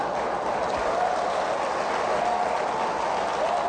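Church audience laughing and applauding, a steady mass of many voices and clapping hands.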